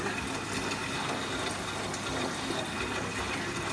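Beko WTB1041R2A front-loading washing machine turning its drum during the wash of a Cottons 90 programme, with water and suds sloshing steadily inside and a low steady hum underneath.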